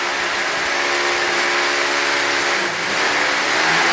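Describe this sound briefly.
Electric drill boring into a ceramic-tiled wall. Two short bursts.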